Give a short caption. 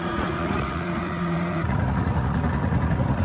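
35-horsepower tiller outboard motor running flat out at a steady high pitch, the boat at top speed of about 30 mph with the engine maxing out its propeller, with two thumps in that stretch.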